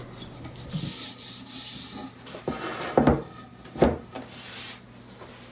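A wooden handrail handled on a perforated workbench top: a soft scraping hiss as it is rubbed and slid by hand about a second in, then three light wooden knocks as the rail is turned over.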